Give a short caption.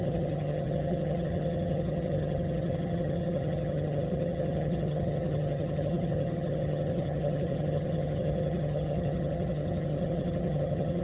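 Fishing boat's onboard engine running steadily: a loud, constant low drone that holds the same pitch throughout.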